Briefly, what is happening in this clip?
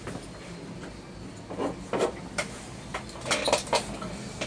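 Small clicks and clatters of diecast toy cars and plastic parts being handled and set down on a table.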